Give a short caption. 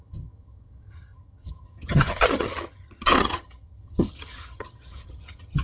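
Off-camera handling noise.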